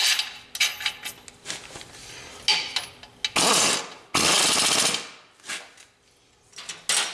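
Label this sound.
power drill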